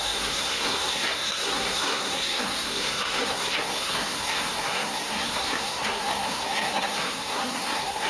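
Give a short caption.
Steam locomotive hauling a train of coaches slowly past, steam hissing steadily with a constant tone running through it. Irregular clicks and clanks come from the wheels and running gear, and the sound grows louder as the train draws nearer.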